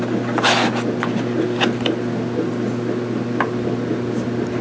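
Small plastic sample vials from a DNA test kit being handled on a tabletop: a few light, scattered clicks and taps over a steady low hum.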